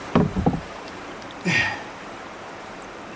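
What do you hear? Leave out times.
A few scattered knocks and taps against a canoe.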